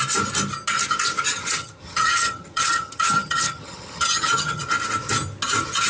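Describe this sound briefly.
Sandpaper scrubbed rapidly back and forth over the rusty steel rail of an IKEA SVARTA loft bed frame, rasping the rust off.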